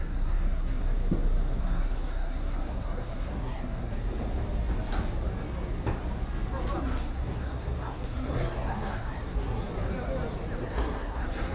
平鎮黃昏市場, Pingzhen Dist. - Traditional market
Traditional market, Traffic sound
Pingzhen District, Taoyuan City, Taiwan, 4 August 2017, 16:31